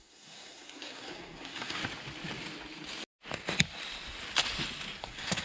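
Dry leaf litter and twigs rustling and scraping as the forest floor is cleared by hand, then several sharp snaps and knocks of sticks and tools against the ground after a cut.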